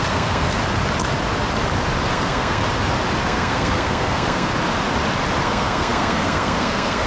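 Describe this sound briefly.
Steady rushing of flowing creek water, an even hiss.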